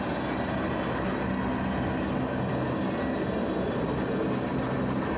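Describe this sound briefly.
Freight train tank cars rolling past close by: a steady, loud noise of steel wheels running on the rails.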